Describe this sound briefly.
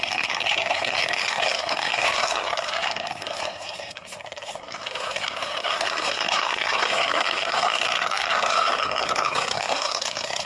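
Die-cast metal toy tractor and trailer dragged by a string over rough concrete, their wheels rolling and rattling.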